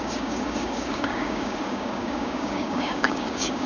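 A cotton pad faintly rubbed and patted against the skin of the face, pressing in skincare lotion. Soft scratchy brushes come in a quick run at the start and twice more about three seconds in, over a steady low hum.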